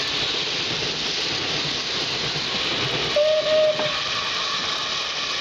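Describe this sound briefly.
SBB E 3/3 'Tigerli' 0-6-0 steam tank locomotive hissing steadily, with steam escaping from around its cylinders as it rolls slowly past.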